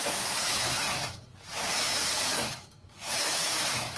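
Domestic knitting machine carriage pushed back and forth across the metal needle bed, knitting rows: three passes, each a noisy rattling hiss about a second long with a short break between.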